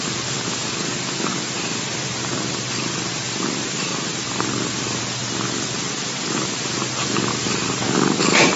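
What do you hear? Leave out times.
Domestic cat purring steadily and faintly, a low, even rumble of rapid pulses.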